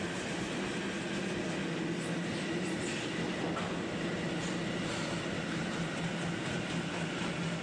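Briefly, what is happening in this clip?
Freight train of loaded double-deck car-carrier wagons rolling past at steady speed: a continuous rumble of steel wheels on rail.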